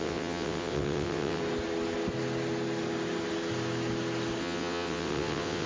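Small motorboat's engine running steadily under way, over a dense rush of noise.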